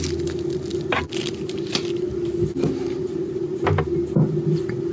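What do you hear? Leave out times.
Slime being squeezed and pressed by hand in a bowl of water.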